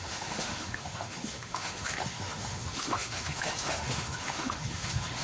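Shallow seawater lapping and trickling over rocks and seaweed at the water's edge, with many small splashes and drips.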